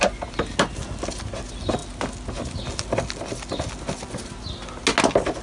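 Scattered light clicks and taps of hands handling things, with a louder clatter of several knocks about four and a half seconds in.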